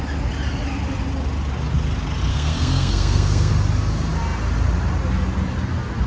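Street traffic: a motor vehicle passes close by over a steady low rumble, growing loudest about three seconds in and then fading.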